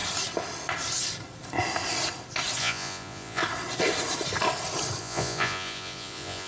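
Chalk drawing lines on a blackboard: faint scratchy strokes, broken by several sharp taps as the chalk strikes the board.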